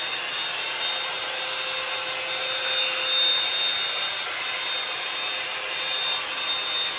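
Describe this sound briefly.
Bed Head Blow Out Freak hot-air volume brush running steadily as it is drawn through hair: a continuous rush of air from its fan with a thin high whine over it, really loud right next to the ear.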